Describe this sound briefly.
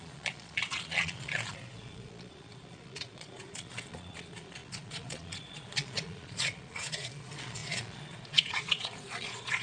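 A small metal spoon stirs and scrapes a thick, wet herb-and-yoghurt marinade paste in a small clay pot. It makes repeated short scrapes and clicks against the pot over a low steady hum.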